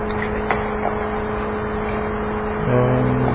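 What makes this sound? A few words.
electrical hum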